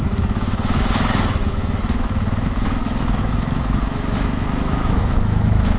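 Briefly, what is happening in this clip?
Motorcycle engine running steadily under way, a low pulsing drone with an even hiss of wind and road noise over it.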